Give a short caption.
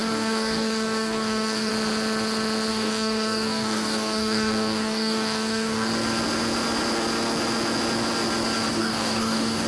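Electric motor and propeller of a small FPV RC airplane, heard from on board with air rushing past: a steady, high whine under power on the climb-out.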